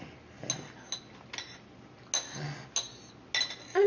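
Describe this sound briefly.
A metal fork clicking and scraping against a plastic high-chair tray, several separate taps.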